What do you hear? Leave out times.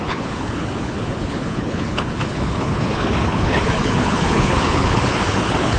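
Sea surf surging and breaking against a rocky shoreline, a steady heavy wash of water, with wind buffeting the microphone.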